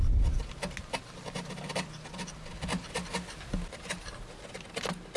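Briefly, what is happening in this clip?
Steel hand chisel paring hardwood: repeated short scraping shaves as the blade is pushed across the grain.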